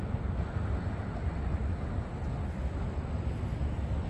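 Steady low rumble of road traffic, with no distinct events standing out.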